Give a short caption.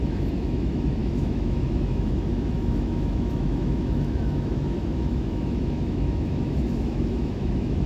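Airliner cabin noise in flight: a steady low roar of engines and rushing air, with a thin steady tone above it.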